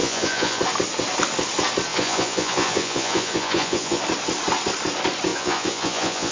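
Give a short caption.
1917 Farquhar steam traction engine running, with a fast, even chuffing beat over a hiss of escaping steam.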